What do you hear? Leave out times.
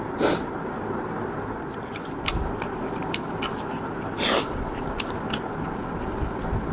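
Close-up eating sounds of a person chewing and picking at fish with his fingers: soft wet clicks and mouth noises over a steady background hiss.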